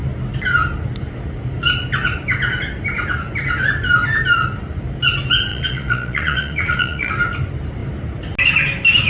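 Parrot whistling and chirping in a quick run of short gliding notes, pausing briefly and coming back louder near the end, over a steady low hum.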